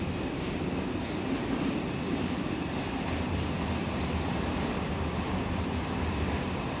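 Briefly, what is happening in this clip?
Moscow Metro 81-760/761 'Oka' train heard from inside the carriage while running at speed.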